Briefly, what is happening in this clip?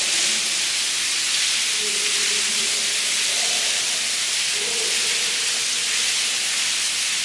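Steady, high hiss of falling water splashing onto a stone-edged pool.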